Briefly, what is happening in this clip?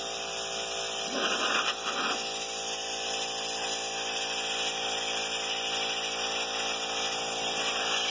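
Handheld soda blaster hissing steadily as it sprays baking-soda media against wood to strip off dried-on paint stripper residue, the hiss swelling briefly now and then. A steady motor hum runs underneath.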